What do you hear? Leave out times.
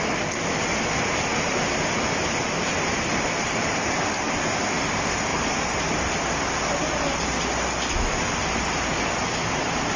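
Heavy rain falling in a steady downpour: an even, continuous hiss of rain.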